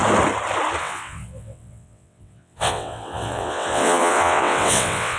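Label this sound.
sea waves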